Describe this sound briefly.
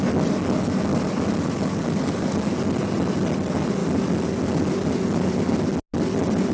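Car engine and road noise heard from inside the cabin while driving, a steady loud drone.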